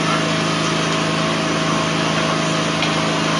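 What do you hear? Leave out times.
Tsunami floodwater surging through a town: a steady rushing noise with a constant hum running under it.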